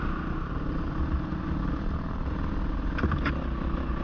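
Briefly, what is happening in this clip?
Dirt bike engine running as it rides a rough forest trail, with clatter and a few sharp knocks from the bike bouncing over stones and ruts.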